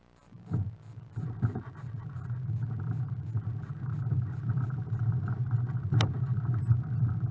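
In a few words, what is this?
kayak trolley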